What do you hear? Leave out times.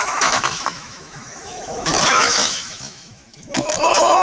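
Skateboard rolling and clacking on a concrete ramp.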